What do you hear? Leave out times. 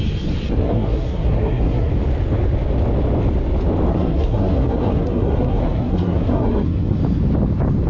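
Wind rumbling on the camera microphone while riding a bicycle.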